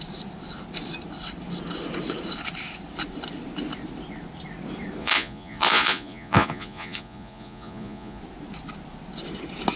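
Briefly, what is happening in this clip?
Small-parts handling on a Ford TFI distributor: a hex key scraping and ticking in the pickup's retaining screws.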